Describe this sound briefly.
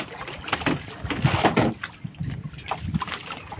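Wind buffeting the microphone and water sloshing around a small fishing boat at sea, with scattered knocks and splashes.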